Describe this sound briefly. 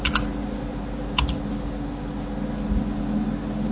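Sparse clicks of a computer keyboard and mouse in a few small groups, about seven in all, over a steady low hum.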